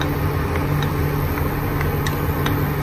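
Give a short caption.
Minced-pork and vegetable sauce simmering in a wok, with small bubbling ticks over a steady low hum, as diced bell peppers are tipped in and stirred with wooden chopsticks.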